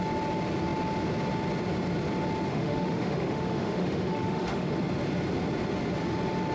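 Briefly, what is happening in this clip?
Cabin noise inside a Boeing 777-300ER climbing after take-off: the steady rushing sound of its GE90-115B turbofan engines at climb thrust and the airflow along the fuselage, with one steady high tone running over it.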